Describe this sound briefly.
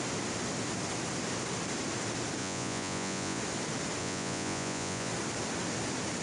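Steady, unbroken rush of flowing water, like a fast stream or rapids.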